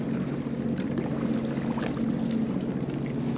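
Sea-Doo personal watercraft engine idling with a steady low hum.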